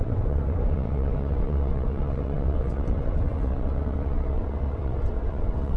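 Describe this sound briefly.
Volvo FH 500 Aero truck's diesel engine and drivetrain heard from inside the cab as the truck rolls slowly: a steady low drone. A few short clicks.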